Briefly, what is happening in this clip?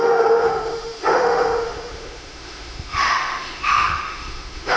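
A dog howling in about five long, steady calls, the first the longest.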